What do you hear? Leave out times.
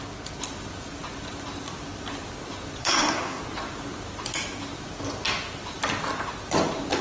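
Scattered small clicks and taps of a plastic gas lighter's parts being handled and pulled apart.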